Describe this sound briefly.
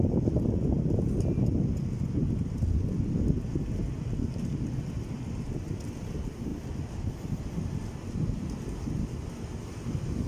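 Wind buffeting the microphone while riding along a street.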